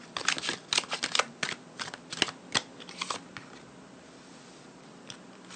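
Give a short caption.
Tarot cards being handled, shuffled and drawn.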